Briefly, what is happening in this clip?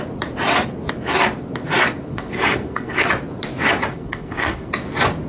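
Flat-bladed carving knife paring thin shavings off the base of a small wooden block by hand.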